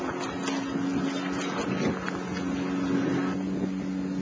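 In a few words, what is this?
machine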